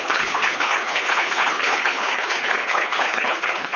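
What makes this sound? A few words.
applause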